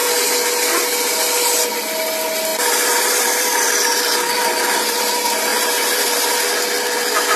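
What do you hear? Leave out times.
Bandsaw running with a steady hum while its blade cuts curves through a thick pine block.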